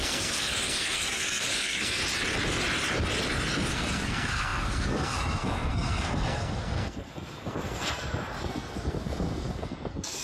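Miniature jet turbine of a 3-metre radio-controlled jet running at high power through the takeoff and a low fly-by: a loud, steady rush with a faint high whine on top. The sound changes abruptly twice, about six and a half and nine and a half seconds in.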